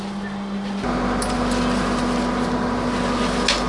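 Steady hum inside a train carriage, with a low steady tone under it, stepping up slightly in pitch and level about a second in. A single sharp click near the end as a backpack is handled on the overhead luggage rack.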